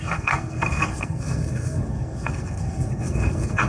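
A few light clicks and taps as a new spin-on oil filter is handled and brought up against its mount, with a louder tap near the end, over a low steady hum.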